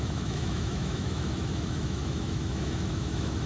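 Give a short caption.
Boeing B-17G Flying Fortress's Wright R-1820 Cyclone nine-cylinder radial engines idling on the ground with propellers turning: a loud, steady, deep rumble.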